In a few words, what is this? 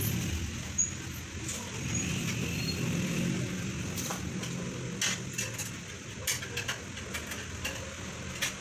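drill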